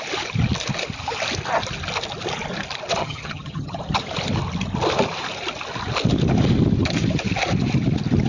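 Sea water splashing and slapping against the side of a small outrigger boat, where a landed wahoo is held at the hull with its tail in the water. Wind rumbles on the microphone, heaviest in the last few seconds.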